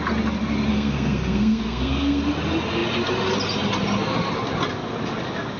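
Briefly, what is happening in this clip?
City bus running, heard from inside the cabin.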